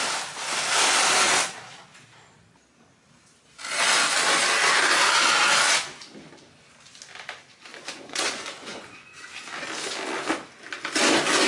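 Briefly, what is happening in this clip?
Paper wallpaper being peeled and torn off a wall by hand.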